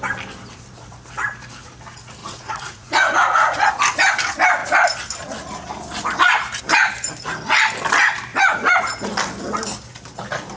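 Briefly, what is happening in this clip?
Dogs barking and yipping at play, in spells of quick repeated barks with quieter pauses between.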